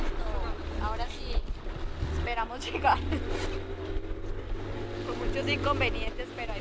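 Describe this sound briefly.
An open launch's motor running steadily under way, with a low wind rumble on the microphone and passengers' voices over it.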